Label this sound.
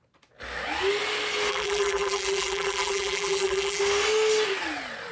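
miter saw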